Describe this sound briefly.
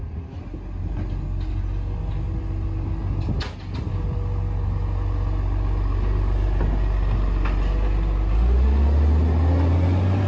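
Side-loader recycling truck's diesel engine running.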